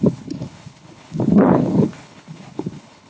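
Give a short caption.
A horse cantering over jumps on a sand arena.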